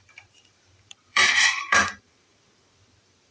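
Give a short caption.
Small plastic parts of a toy train engine clicking and clattering as they are handled on a tabletop.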